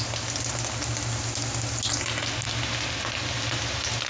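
Oil sizzling and crackling as an alamang shrimp fritter (okoy) fries in a stainless steel wok: a steady hiss with irregular sharp pops, over a low steady hum.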